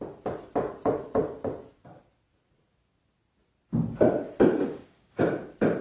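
A mallet striking the logs of a log-bed footboard, seating the glued spindles and corner post: a quick run of about seven blows, a pause of about two seconds, then five or so heavier blows near the end.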